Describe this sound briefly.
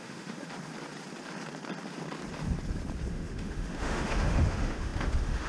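Wind buffeting the microphone during a fast downhill ski run, over the hiss of skis sliding and carving on snow.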